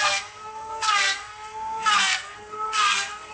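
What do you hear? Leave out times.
Hand-driven wood lathe turning a log against a cutting tool.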